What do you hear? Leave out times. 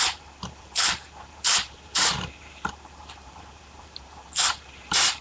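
Aerosol spray-paint can sprayed in short bursts.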